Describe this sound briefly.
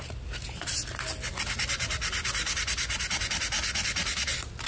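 Sandpaper rubbing over a rusty knife, sanding off the rust.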